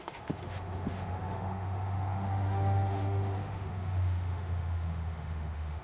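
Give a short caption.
A horse's hooves thudding on the sand arena as it is ridden past.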